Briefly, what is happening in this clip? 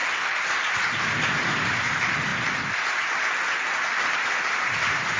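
Audience applauding steadily: the dense patter of many hands clapping.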